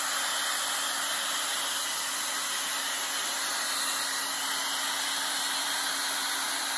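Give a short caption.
Handheld hair dryer blowing on freshly painted stones to dry the wet paint.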